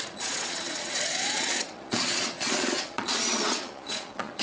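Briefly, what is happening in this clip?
Cordless drill-driver backing screws out of a reel-to-reel tape deck's metal top plate.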